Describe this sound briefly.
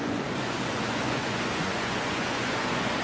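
Road traffic ambience.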